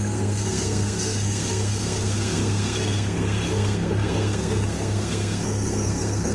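Wood lathe running with a steady motor hum while a narrow chisel cuts into the spinning wood: a high hissing scrape that stops near the end.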